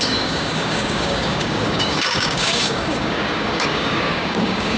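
Crepe handling at a griddle stall over steady background noise: a few sharp clinks and knocks from the metal spatula and the handling, and a short rustle about two seconds in as the crepe is wrapped in paper.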